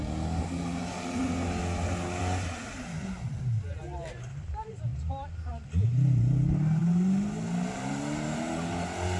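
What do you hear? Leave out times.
Land Rover Discovery engine revving hard and easing off again and again as it is driven through deep mud.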